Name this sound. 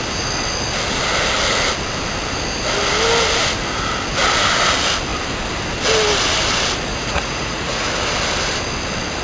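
blowing breath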